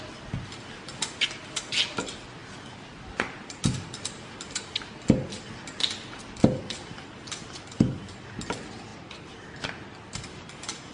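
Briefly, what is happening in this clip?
Rolling pin rolling out chapati dough on a plastic chopping board: irregular light clicks and knocks as the pin is pushed back and forth.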